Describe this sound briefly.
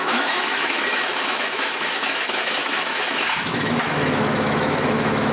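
Briggs & Stratton 175 cc single-cylinder petrol engine on a lawn mower, started with its electric starter on a freshly fitted battery.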